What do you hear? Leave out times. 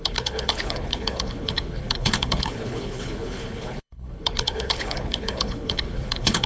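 Computer keyboard typing.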